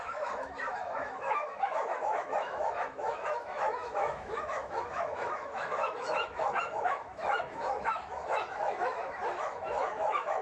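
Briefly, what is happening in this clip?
Many dogs barking and yelping at once in a dense, continuous chorus, with no single dog standing out.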